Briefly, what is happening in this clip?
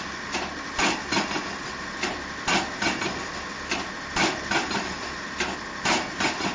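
Piling rig's hammer striking the top of a pile in a steady, even rhythm of heavy blows, driving the pile into the ground, over the rig's engine running steadily.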